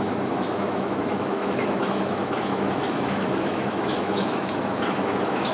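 Small plastic Gundam model-kit parts handled and pressed together: scattered faint clicks and ticks, with one sharp snap about four and a half seconds in, over a steady background hiss.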